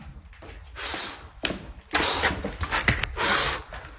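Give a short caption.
A person breathing hard close to the microphone.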